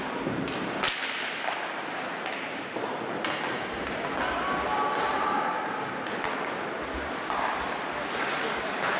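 Ice hockey play: sharp cracks of sticks hitting the puck and the puck striking the boards, about six times, the loudest about half a second in, over steady rink noise.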